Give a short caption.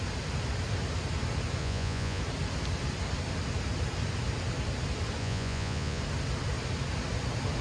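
Steady outdoor rushing noise of wind on the microphone and moving river water: a constant, flickering low rumble under an even hiss, with no separate events.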